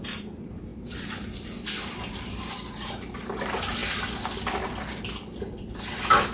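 Chicken broth pouring from a carton into a large stock pot of cut potatoes, a steady splashing flow, with a short knock near the end.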